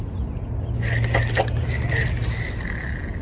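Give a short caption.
A spinning rod being cast.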